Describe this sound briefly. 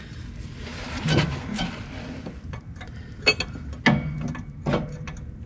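Steel wrench working a seized fitting: irregular metallic clicks and clinks of tool on metal.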